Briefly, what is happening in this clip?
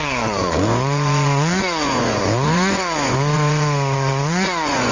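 Chainsaw cutting wood.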